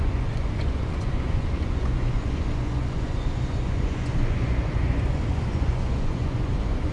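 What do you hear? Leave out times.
Steady low rumble of outdoor background noise with a few faint ticks and no distinct event.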